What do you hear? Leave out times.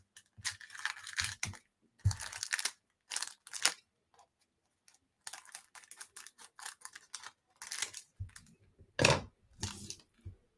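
Cellophane wrappers on 1989 Fleer cello packs crinkling and tearing as packs are handled and opened, in short irregular crackles with brief quiet gaps between them.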